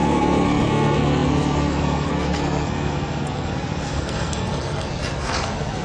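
A motorcycle passing close by, its engine loudest at the start and fading away over the next few seconds.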